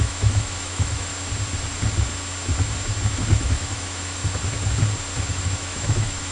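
Typing on a computer keyboard, heard as irregular dull low thuds carried through the desk to the microphone, over a steady low electrical hum.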